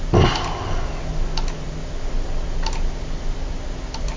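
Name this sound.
computer keyboard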